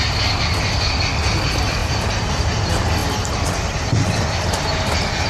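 G-scale model train (a Bachmann 4-6-0 locomotive hauling coaches) running along garden-railway track with a steady low rolling noise. A single short thump about three and a half seconds in.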